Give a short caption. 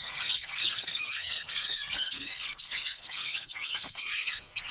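Bird-lure recording of sunbirds calling: a dense, unbroken stream of rapid high-pitched chirps and trills.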